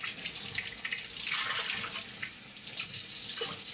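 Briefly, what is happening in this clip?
Kitchen faucet running into a stainless steel sink, the stream splashing over and through a Flair espresso maker's brewing chamber as it is rinsed out.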